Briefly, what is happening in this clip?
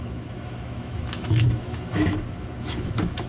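Metal bolts and washers clinking and a thick HDPE skid plate panel knocking and sliding on a wooden tabletop as hardware is fitted and the panel is turned over.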